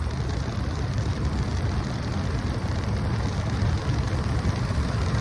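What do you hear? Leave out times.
Motorcycle running at road speed, its engine noise mixed with steady wind rush on the microphone.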